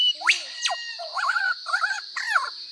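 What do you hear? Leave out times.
Lyrebird singing a rapid medley of mimicked calls: varied whistles, chirps and quick rising and falling notes.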